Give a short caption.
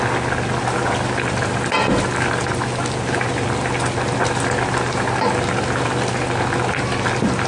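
Cream sauce bubbling in a stainless steel pot as it boils down to reduce, over a steady low hum. A wooden spoon stirring gives irregular sharp knocks against the pot, a dozen or so spread through.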